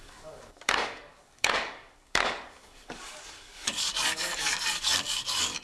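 A hand-held turning tool cutting into a rough wooden bowl blank on a traditional wood lathe: three sharp scraping strokes about 0.7 s apart, then a steadier rasping scrape of the tool on the wood in the second half.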